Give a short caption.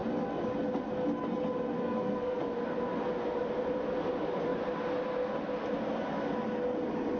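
A train passing close by.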